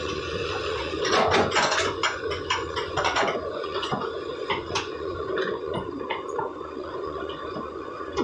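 Hyundai crawler excavator engine running steadily, with a burst of metal clanks and knocks from about one to three seconds in and scattered single clicks after, from the machine working its bucket and tracks.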